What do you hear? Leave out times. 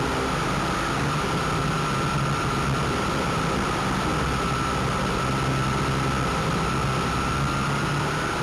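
Race car engine at racing speed, heard from inside the cockpit. It is loud and steady.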